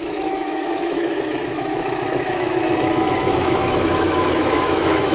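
KAI CC203 diesel-electric locomotive running as it passes close by hauling a passenger train, its engine sound growing steadily louder.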